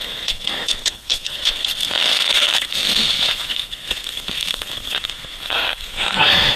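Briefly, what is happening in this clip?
A pole's metal tip striking thin river ice in a quick run of sharp taps. Scraping and crunching follow as it works at a small hole in the frosted ice.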